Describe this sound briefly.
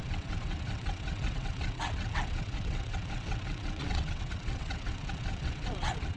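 John Deere farm tractor's diesel engine running steadily, coupled by its PTO to a dynamometer.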